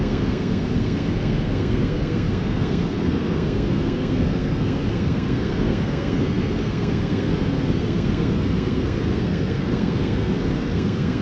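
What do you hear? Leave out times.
Steady, deep rushing of river water pouring over a low-head dam, unchanging throughout.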